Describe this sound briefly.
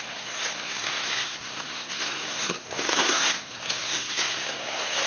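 Plastic bubble wrap crinkling and rustling in irregular swells as it is handled and pulled off a wrapped craft item.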